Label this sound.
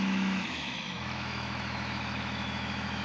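diesel engine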